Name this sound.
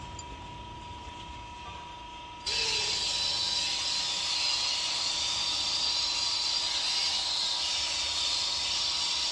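air tool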